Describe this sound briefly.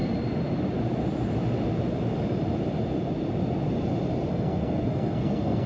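Class 92 electric locomotive and its sleeper coaches running through the station: a steady rumble with several high whining tones, one rising in pitch early on as the locomotive draws near. In the later part the coaches roll past with regular wheel clicks.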